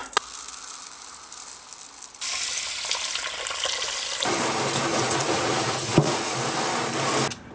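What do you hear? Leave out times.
Kitchen handling sounds: first clicks and knocks of packaging being set down.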